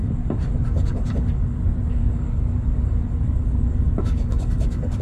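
A coin scratching the latex coating off a scratch-off lottery ticket in short, irregular rubbing strokes, with a small click now and then.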